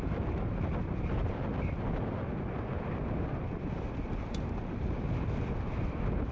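Mountain bike descending fast over loose volcanic gravel and scree: tyres crunching and the bike rattling under heavy wind buffeting on the camera microphone. Steady and loud, with no letup.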